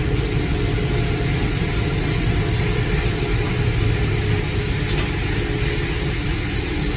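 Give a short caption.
Steady low rumble and hiss heard from inside a car's cabin: the car idling while a tunnel car wash's water arch and machinery run just ahead.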